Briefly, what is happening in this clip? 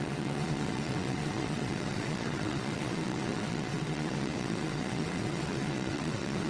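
Steady cabin roar of a Boeing 777-300ER climbing after takeoff, heard from inside the cabin: its GE90-115B engines at climb power and rushing airflow, with a faint steady whine.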